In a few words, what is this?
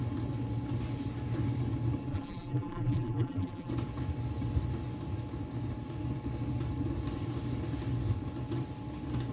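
cooktop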